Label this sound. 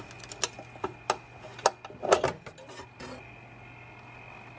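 bread pan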